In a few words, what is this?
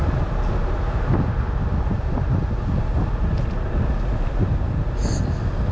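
road noise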